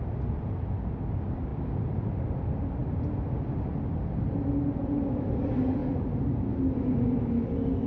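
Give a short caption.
Steady low rumble of city traffic.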